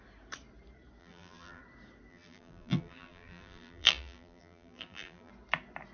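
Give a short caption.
Plastic toner bottle and its cap handled close to the microphone.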